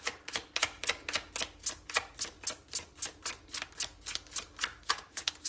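Tarot deck being shuffled by hand: a quick, even run of card clicks, about three or four a second.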